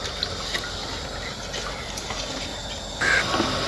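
Thin sugar syrup simmering in an aluminium pot: a faint steady bubbling with scattered small pops. About three seconds in, the background gets abruptly louder.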